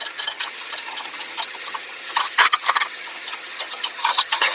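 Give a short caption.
Irregular clicks, taps and light metallic rattles of hands and tools working sheet-metal furnace parts and screws, as a panel and the burner shield of a gas furnace are taken off.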